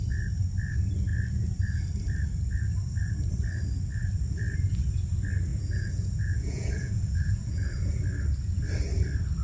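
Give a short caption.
Swamp-woods wildlife ambience.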